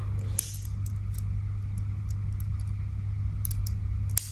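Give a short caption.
Two-tone metal link bracelet of a Citizen automatic watch jingling and clinking, its clasp clicking, as the watch is taken off and handled.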